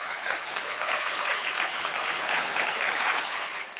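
Crowd applauding with many hand claps, starting and cutting off abruptly.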